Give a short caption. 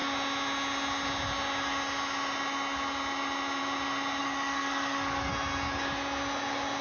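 Electric heat gun running steadily with a fan hum, aimed at the cylinder of a Laser four-stroke model aircraft engine that has no compression, to free a piston ring or valves that the owner suspects are gummed up with castor oil. It stops abruptly after a few knocks, leaving faint clicks.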